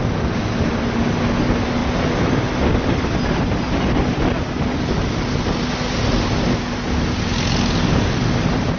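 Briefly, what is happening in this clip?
Wind rushing over the microphone of a camera carried on a moving bicycle, with street traffic and a steady low engine hum underneath, and a few stronger gusts.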